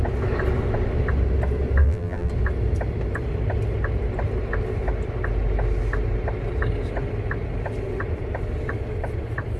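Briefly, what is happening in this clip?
Lorry engine running under way, heard from inside the cab.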